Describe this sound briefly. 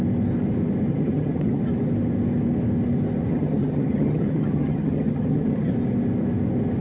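Steady, loud engine drone and rushing air inside the cabin of an Airbus A319 climbing out through cloud, with a constant low hum.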